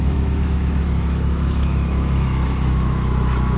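Small motor-scooter engine running steadily at low speed, a low, even drone.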